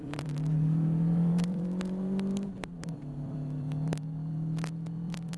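Ginetta G40 race car's engine heard from inside the cockpit under hard acceleration. The note rises, drops sharply at an upshift about two and a half seconds in, climbs again, then falls away near the end as the throttle is lifted. Scattered sharp clicks sound over it.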